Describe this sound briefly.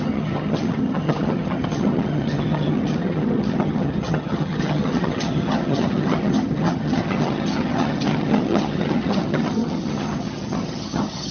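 Steam-hauled train running, heard from an open carriage window: a steady rumble and hiss.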